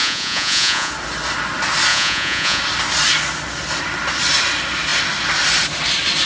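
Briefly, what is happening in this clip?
LVD Strippit Lynx FL3015 fiber laser cutting a steel plate: a loud, rough, uneven hiss with many short crackles from the cutting head.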